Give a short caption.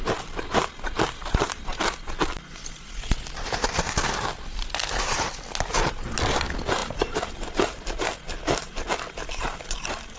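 Close-miked biting and chewing of a frozen block of packed ice coated in matcha powder.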